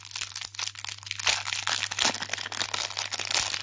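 Thin clear plastic wrapper crinkling and crackling as fingers handle it, a continuous run of small irregular crackles.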